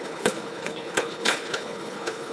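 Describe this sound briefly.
Screws being driven back into a UPS battery pack's metal casing: scattered sharp clicks and taps of the screws and screwdriver.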